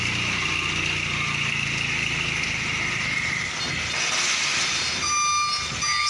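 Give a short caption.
Hino 500 truck's diesel engine running at low speed while manoeuvring, a steady low drone.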